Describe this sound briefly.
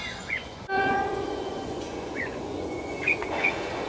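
Birds chirping sporadically.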